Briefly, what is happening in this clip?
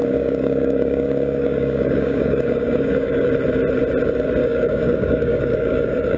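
Kawasaki Ninja ZX-10R SE's inline-four engine running at steady road speed, heard from a camera mounted on the bike, with wind rushing over the microphone.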